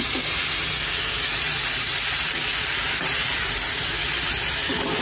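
Shredded cabbage, carrot and capsicum sizzling steadily as they are stir-fried in a steel kadai, with a few sharp clicks of the metal ladle scraping against the pan.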